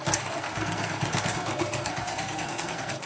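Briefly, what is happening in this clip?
Singer electric sewing machine stitching a seam.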